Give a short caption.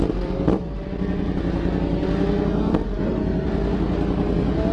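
Yamaha MT-10's crossplane inline-four engine running at low revs. Its pitch creeps slowly upward.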